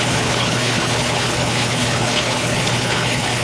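Steady low electrical hum and room tone, with a few faint, light ticks from handling the metal probe of an ultrasonic hardness tester and its screw-on foot.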